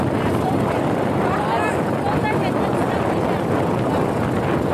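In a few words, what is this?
wind noise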